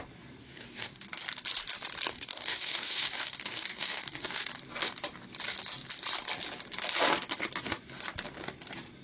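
A foil wrapper of a 2015-16 Upper Deck Series 2 hockey card pack crinkling and crackling as it is handled and torn open. It starts about a second in and stops about a second before the end.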